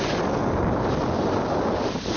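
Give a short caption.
Wind rushing over a handheld camera's microphone during a snowboard run, mixed with the board's edges scraping and hissing over spring snow.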